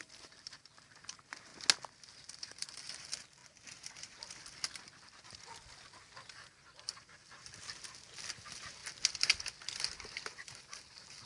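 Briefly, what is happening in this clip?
Dry scrub and twigs rustling and crackling as podenco hunting dogs push through the brush, with scattered sharp snaps and stretches of busier rustling.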